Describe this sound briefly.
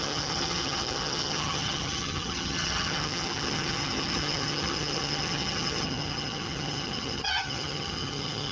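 Ashok Leyland bus's diesel engine running while driving in traffic, heard from inside the cab.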